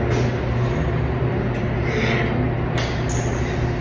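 A steady low hum with a few faint short clicks, and a brief soft wet mouth sound a little over two seconds in as lip gloss is put on with a wand applicator.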